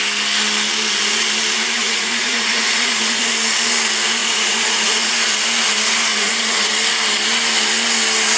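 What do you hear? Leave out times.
Pulling truck's diesel engine held at full throttle, dragging a weight-transfer sled down the pull track. It runs loud and steady with a slightly wavering pitch.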